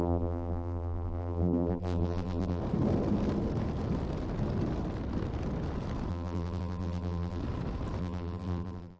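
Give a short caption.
Thunder.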